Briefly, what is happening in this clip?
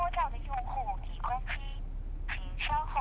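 Recorded telephone network announcement heard through a mobile phone's earpiece, a thin voice in several short phrases ending with "请稍后再拨" (please dial again later): the number being called cannot be reached.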